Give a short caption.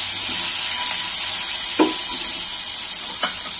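Hot oil sizzling in a non-stick frying pan as cumin seeds and spices fry, with a few short knocks of stirring.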